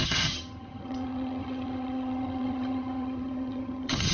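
MIG welder tack-welding a sheet-metal patch panel into place: two short crackling bursts of the arc, one just after the start and one about four seconds later. A steady hum runs between them.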